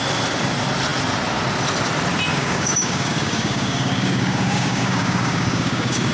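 Road traffic: motorcycles, cars and trucks running past with a steady low engine hum, starting after a brief silence and growing a little louder in the second half as heavier vehicles, a large coach among them, draw near.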